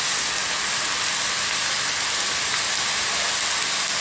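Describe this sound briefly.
Steady sizzle of onions and green chillies frying in hot oil in a pan while handfuls of chopped red amaranth leaves are dropped in, with a few faint ticks.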